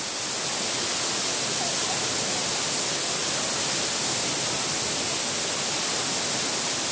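Waterfall pouring into a pool: a steady, even rush of falling water.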